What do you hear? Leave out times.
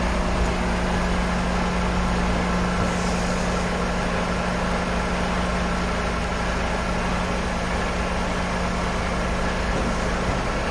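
Mercedes-Benz Arocs 4142 tipper truck's straight-six diesel engine running at a steady hum while the hydraulic tipper body is raised.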